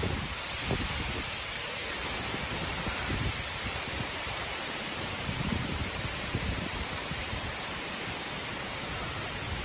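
Heavy rain during a storm: a steady, even hiss of falling rain, with a few short dull low bumps.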